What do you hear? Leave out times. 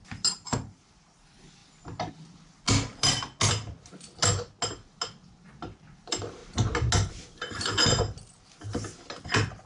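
Metal parts of a Shimano Nexus 7-speed hub's internal gear unit clinking and knocking as they are handled by hand. The clinks are sharp and irregular, about a dozen of them.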